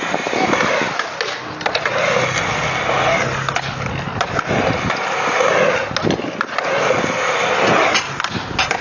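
Skateboard wheels rolling on the concrete of a skatepark bowl as the rider carves across it, a continuous rushing roll broken by frequent sharp clacks.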